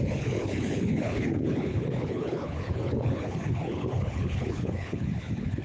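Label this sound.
surf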